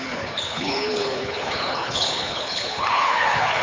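Sounds of a basketball game: the ball bouncing on the court, shoe squeaks and the voices of spectators and players. A loud shout comes about three seconds in.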